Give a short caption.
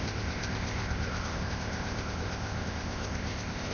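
Hydraulic-driven grain auger and the engine powering it running steadily while loading canola into a semi trailer: a constant low engine hum under a dense mechanical clatter.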